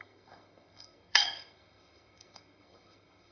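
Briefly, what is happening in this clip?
Metal fork tines mashing boiled egg yolks in a ceramic bowl: scattered light scrapes and clinks of fork on china.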